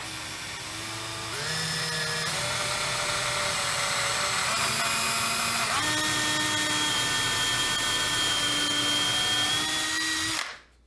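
Handheld power drill boring a pilot hole through a wooden box lid into a scrap board below. It runs steadily for about eleven seconds, its pitch shifting in steps a couple of times as the load changes, then stops suddenly.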